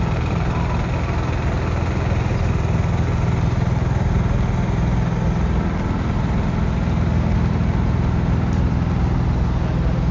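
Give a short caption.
Heavy road vehicle's engine running steadily in street traffic.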